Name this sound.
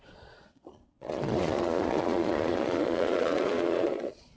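aerosol spray can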